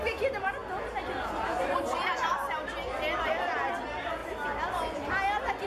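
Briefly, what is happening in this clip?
Only speech: several voices talking over one another, with crowd chatter behind them.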